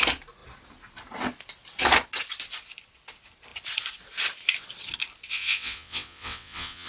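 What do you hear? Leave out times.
Plastic one-handed bar clamps being released and taken off a glued-up knife handle: irregular clicks and clattering knocks, with rustling of masking tape between them.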